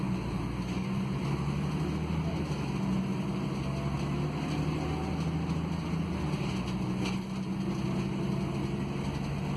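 Articulated Mercedes-Benz O500 UA bus under way, heard from inside the passenger cabin. Its Mercedes-Benz OM457LA six-cylinder diesel runs through a ZF Ecomat automatic gearbox. The engine note shifts about six and a half seconds in and climbs near the end.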